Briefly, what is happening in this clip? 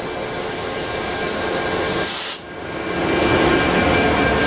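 Class 66 diesel-electric freight locomotive, with its EMD 12-cylinder two-stroke engine, approaching and passing close by, growing steadily louder.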